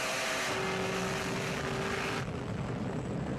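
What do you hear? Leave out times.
Street race car engines at full throttle, revs climbing again and again through gear changes.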